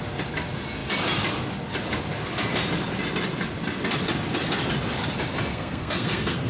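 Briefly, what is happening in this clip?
Double-stack intermodal container train rolling past: the steady rumble of the well cars, with the repeated clickety-clack of their wheels over the rail joints.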